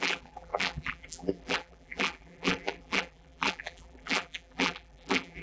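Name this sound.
mouth clicks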